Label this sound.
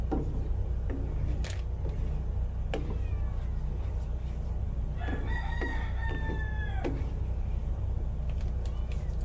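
rooster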